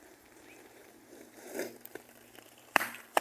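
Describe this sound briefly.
Small plastic skateboard knocking on an asphalt path.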